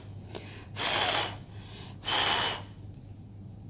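A person blowing out three short, breathy puffs of air, a little over a second apart.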